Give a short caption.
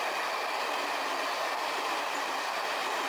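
A long passenger train rolls past close by, hauled by a WDM3A diesel locomotive with an ALCO engine, its coach wheels clattering over the rail joints.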